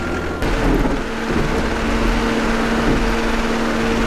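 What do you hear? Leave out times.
Cat 420F backhoe loader's diesel engine running under load as its front bucket pushes snow.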